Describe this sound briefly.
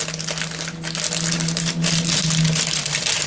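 Crinkling and rustling of a plastic blind-bag wrapper being worked open by hand.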